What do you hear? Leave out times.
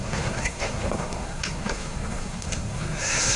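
A person chewing and biting food close to the microphone: a stream of small mouth clicks and smacks.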